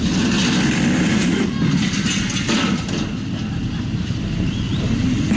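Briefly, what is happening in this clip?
Steady road and engine noise heard from inside a car.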